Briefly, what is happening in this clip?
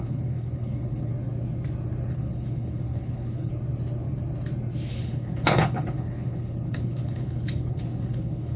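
Small metal clicks from handling an American Lock padlock fitted with an Abus interchangeable core as its shackle is worked.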